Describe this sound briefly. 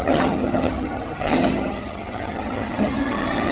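CNG Peterbilt 520 garbage truck with a McNeilus ZR automated side loader, its engine running.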